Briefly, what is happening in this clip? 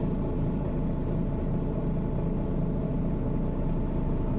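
Diesel engine of a 2005 Mercedes-Benz Citaro O530G articulated bus, heard from on board, running steadily at an even pitch with no revving or gear changes.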